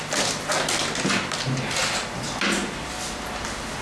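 Sheets of paper being handled and rustled, with small clicks and knocks, the loudest a sharp knock about two and a half seconds in; after that it settles to quiet room noise.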